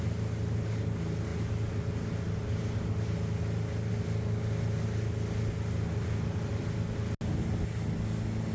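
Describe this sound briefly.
Motorboat engine running steadily at cruising speed, with water rushing past the hull.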